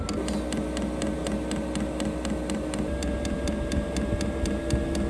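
HCALORY briefcase-style diesel air heater starting up: its dosing fuel pump ticks in an even rapid rhythm, about four ticks a second, over the steady hum and whine of the running blower. The pump is drawing diesel in as the heater warms up toward combustion.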